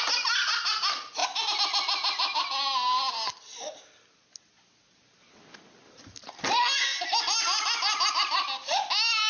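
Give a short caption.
A baby laughing hard in two long fits of rapid, repeated peals.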